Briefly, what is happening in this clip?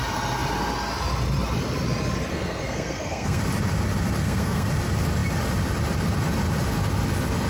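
Large diesel farm machine running steadily.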